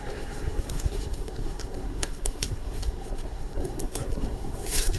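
Dry, papery onion skin being peeled off with gloved fingers: light crackling and rustling with scattered small clicks, and a louder tearing rasp about five seconds in. A steady low hum runs underneath.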